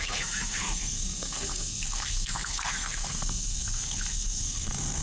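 Light water splashing and dripping beside a kayak as a hooked smallmouth bass is brought in and released, with two sharp clicks a little past the middle.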